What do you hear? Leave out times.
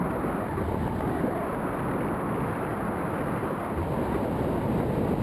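Loud, steady rush of airflow buffeting the microphone of a camera mounted on a tandem hang glider in flight.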